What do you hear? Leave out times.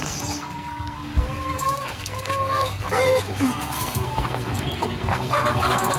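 A flock of Novogen brown laying hens clucking, with scattered short, gliding calls from several birds as they forage.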